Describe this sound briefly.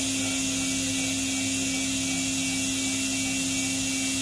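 Roku-Roku Sanyo HC-658 vertical machining center running: a steady machine hum and whine of several held tones under a high hiss.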